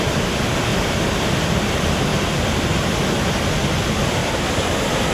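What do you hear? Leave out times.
Steady, even rush of white water on a river in flood.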